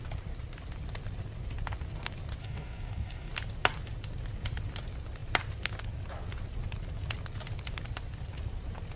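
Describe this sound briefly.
Log fire burning in a fireplace: a steady low rumble of the flames with irregular crackles and sharp pops.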